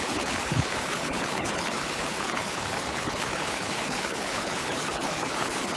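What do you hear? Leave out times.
The Kyll river in flood, its floodwater rushing with a steady, even roar of water.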